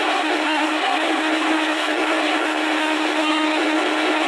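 JCB tracked excavator's diesel engine and hydraulics running steadily at working revs as the boom swings round, a continuous machine noise with a steady hum.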